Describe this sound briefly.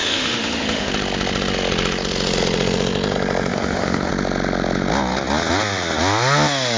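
McCulloch Mac 120 two-stroke chainsaw running, idling between repeated quick revs of the throttle.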